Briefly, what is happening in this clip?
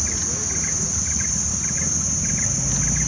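Outdoor ambience.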